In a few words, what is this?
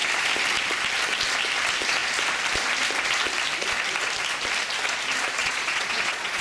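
applause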